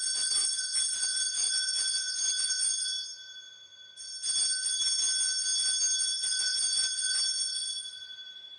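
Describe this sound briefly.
Altar bells shaken in rapid jingling rounds at the elevation of the chalice after the consecration.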